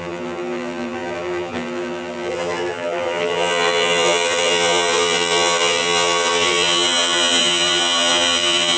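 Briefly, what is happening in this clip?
A shop hydraulic press's pump running with a steady whine.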